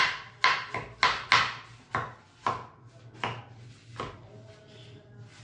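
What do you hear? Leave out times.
Kitchen knife chopping cucumber on a plastic cutting board.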